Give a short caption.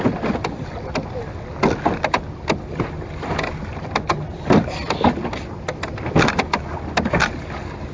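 Wooden Venetian rowing boat under way in choppy water: water slapping and splashing against the bow, with sharp knocks and splashes.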